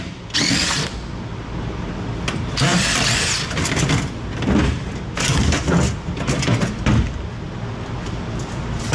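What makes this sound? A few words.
cordless drill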